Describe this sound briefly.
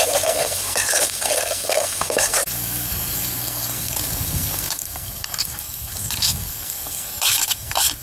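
Chopped onions sizzling in oil in an aluminium pot while a steel ladle stirs and scrapes against the pot.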